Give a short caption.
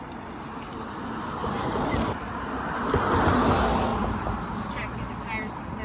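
Road traffic noise, cars going by on an adjacent road.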